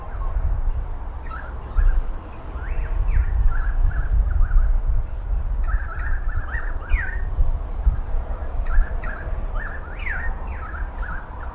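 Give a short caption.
Wild birds chirping.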